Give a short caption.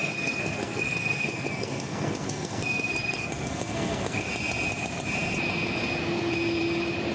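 Fire engine's pump and motor running under load with a loud steady rush.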